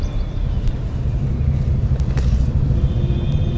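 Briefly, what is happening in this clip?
Amaranth stems being pinched off by hand, with a few faint snaps, over a steady low rumble.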